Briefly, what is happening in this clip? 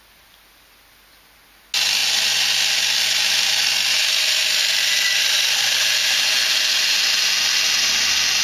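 Drill press running and drilling 8.5 mm holes through a small metal bracket clamped in a machine vise, a steady whine of several pitches.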